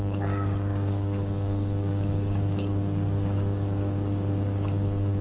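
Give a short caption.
A steady electrical hum with a string of even overtones runs throughout, the loudest sound.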